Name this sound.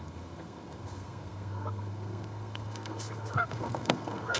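geese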